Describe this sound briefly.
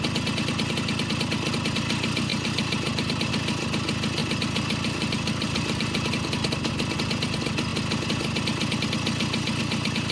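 1977 Jawa Pionýr 221.100 moped's 50 cc single-cylinder two-stroke engine idling steadily with a fast, even beat.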